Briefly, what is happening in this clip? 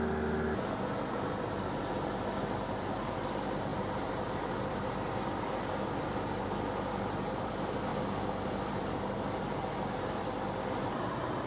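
Cessna 172's piston engine and propeller droning steadily in flight, heard inside the cabin.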